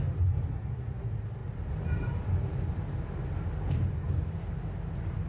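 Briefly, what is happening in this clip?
Natural-gas Scania double-decker bus driving along, heard from inside on the upper deck: a steady low engine and road rumble.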